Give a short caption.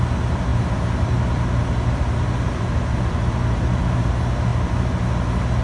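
Steady low hum with an even hiss over it, as from the fans of computer and network equipment running. It does not change.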